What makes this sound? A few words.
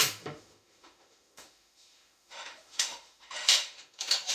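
handling noise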